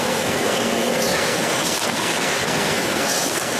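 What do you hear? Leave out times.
Ice cream stick-bar production line running: a steady factory machine din with frequent, irregular sharp metallic clicks and clinks.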